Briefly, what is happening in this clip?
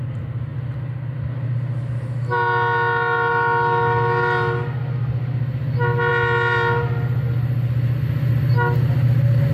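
ONCF diesel locomotive DH 430 approaching with its engine rumble growing steadily louder.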